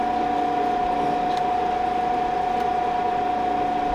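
Pecron portable power station's cooling fans running steadily under a heavy solar charge of about 1,850 watts, with a steady high whine over the fan noise.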